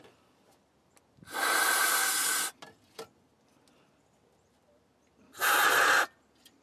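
Aerosol spray can spraying in two bursts, the first about a second long and the second shorter, with faint clicks between.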